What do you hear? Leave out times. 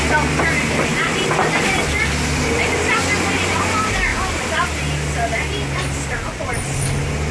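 Safari ride truck's engine running with a steady low drone as the vehicle drives along, its note dipping and picking up again a few times.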